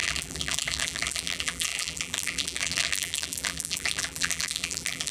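Cumin seeds frying in hot oil in a kadai: a steady, dense crackle of tiny pops. This is the tempering stage, with the seeds browning in the oil.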